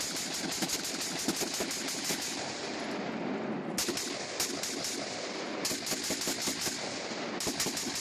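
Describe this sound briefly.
Short-barrelled 5.56mm AR pistol (7.5-inch barrel) with a Noveske Flaming Pig flash hider firing long, rapid strings of shots from a 100-round drum. The shots come too fast to separate, with only a few brief pauses.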